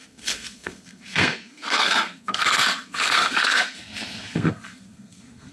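One knock, then five or six short scraping rubs as red oak boards and a straightedge are handled on a workbench.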